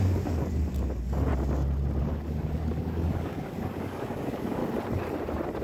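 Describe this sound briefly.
WW2 Jeep's four-cylinder flathead engine running at road speed, with heavy wind buffeting on the microphone in the open vehicle.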